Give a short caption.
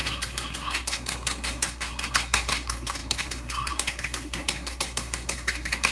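A fork beating an egg in a small bowl: fast, steady clicking of the tines against the bowl.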